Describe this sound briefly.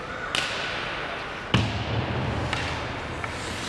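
Ice hockey play in a rink.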